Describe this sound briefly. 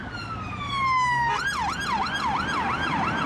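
Emergency vehicle sirens on UK response vehicles: fast yelp and slower wail sweeps, with loud traffic noise in between. After a break, a police car's two-tone hi-lo siren alternates between two notes.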